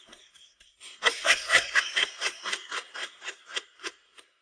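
A person laughing in quick breathy bursts, about five a second, starting softly, breaking into loud laughter about a second in and tapering off toward the end.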